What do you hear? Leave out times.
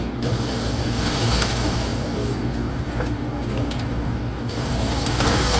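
Cordless drill driving a drill-mounted mini chainsaw attachment, running steadily with a mechanical noise from the attachment, which the owner thinks means it just needs lubrication.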